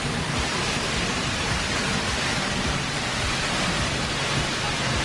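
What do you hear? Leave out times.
Seljalandsfoss waterfall heard at close range from behind the falling curtain of water: a loud, steady rush of crashing water with a low rumble underneath.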